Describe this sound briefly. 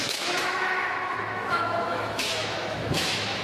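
Kendo exchange.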